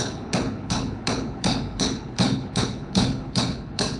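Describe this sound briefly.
Hammer blows on a steel bearing seated in a flanged metal hub.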